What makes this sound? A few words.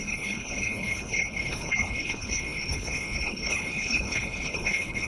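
ringing tone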